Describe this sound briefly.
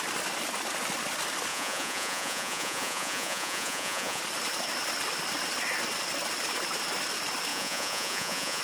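Steady rush of running water, like a stream, without pause.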